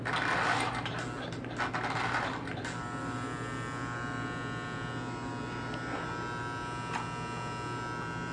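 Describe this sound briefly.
A vintage Lionel electric model train running on its track: a steady motor buzz over a constant mains hum.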